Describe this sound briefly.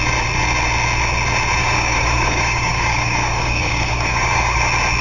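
Maxtor hard drive spinning with bad spindle bearings: a steady harsh whine made of several high tones over a low hum.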